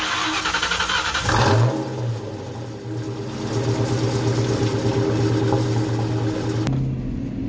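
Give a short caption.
Ford Mustang GT's 4.6-litre two-valve V8 under way.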